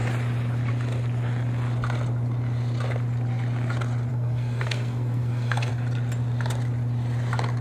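A slalom skier's skis scraping hard snow through quick turns and knocking the gate poles aside, short scrapes and knocks about once a second. A steady low hum runs underneath.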